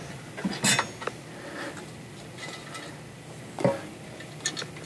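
Sharp knocks from soldering iron stands being lifted and set down on a workbench, one about a second in and another a little before four seconds, with a few lighter clicks near the end.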